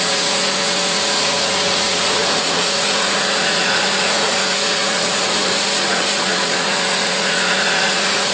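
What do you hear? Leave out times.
A motor in car-cleaning equipment running steadily for the whole stretch: a constant hum of fixed tones under a loud, even rushing hiss.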